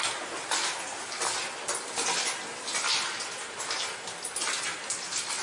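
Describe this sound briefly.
Footsteps crunching and scraping over small loose rocks on a cave floor, echoing off the rock walls, in an uneven run of steps.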